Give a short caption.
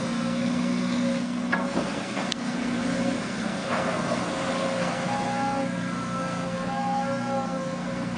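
Caterpillar long-reach excavator's diesel engine running, a steady hum whose tone shifts now and then as it works. Scattered sharp knocks and clanks run through it.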